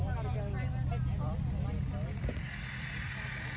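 A car engine running close by with a steady low rumble, most likely a demolition derby car in the pits. A steady hiss joins it about two and a half seconds in.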